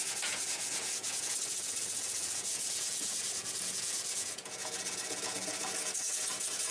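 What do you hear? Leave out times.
Hand-sanding the painted sheet-steel panels of an old Craftsman tool chest with a sanding pad: steady scratchy rubbing strokes, broken by a few short pauses.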